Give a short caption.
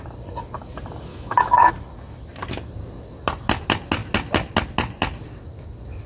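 Clinks, taps and scrapes on a metal pet-food can as wet cat food is dug out and shaken loose, including a quick run of about a dozen even taps.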